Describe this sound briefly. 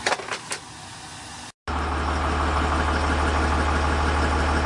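A new 140,000 BTU gas-fired boiler running with a steady rushing noise.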